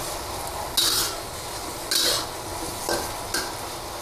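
A metal spatula scraping and knocking against a wok as cubed eggplant is stir-fried, about five sharp strokes, with the eggplant sizzling in hot oil between them.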